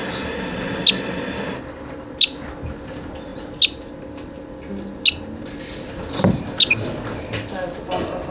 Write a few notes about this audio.
Birdsbay is a center where is given revalidation to wildlife. It's an hospital for animals. Here, we can hear a lonely greenfinch, mixed in the common sounds of the daily life of the center. Strangely, he's doing the timepiece. But why ?